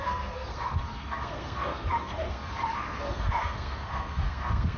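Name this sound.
dog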